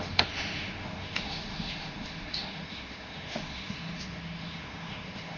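Birds chirping in short, falling notes over a low steady hum, after a brief silence. A few sharp clicks come just after the sound starts.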